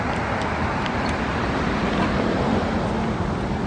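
Steady low rumble of distant vehicle noise, with a few faint ticks.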